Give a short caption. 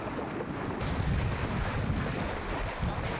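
Outboard motorboat under way on choppy water.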